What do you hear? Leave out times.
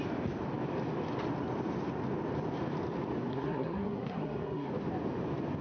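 Steady cabin noise inside an Airbus A300 on approach with its flaps extended: an even, low rumble of engines and rushing air.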